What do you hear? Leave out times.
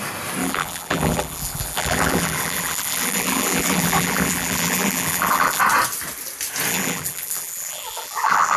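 Farm animals calling, mixed with scattered knocks and clatter.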